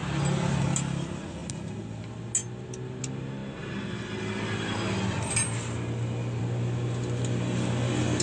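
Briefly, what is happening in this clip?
A motor vehicle's engine running in the background, its sound swelling and fading as traffic passes, with a few sharp metallic clinks of wrenches and a removed clutch cylinder being handled.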